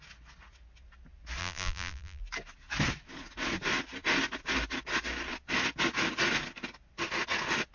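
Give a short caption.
Loose plastic LEGO bricks clattering and rattling as a hand rakes through them in a plastic storage tub.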